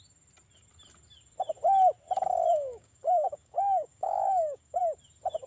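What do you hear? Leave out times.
Spotted dove (tekukur) cooing.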